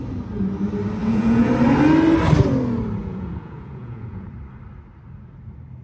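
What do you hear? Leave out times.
Big-single-turbo, built 2.7-litre V6 of a 2001 Audi B5 S4 Avant accelerating past.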